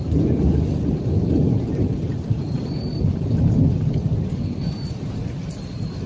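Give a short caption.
Rolling thunder.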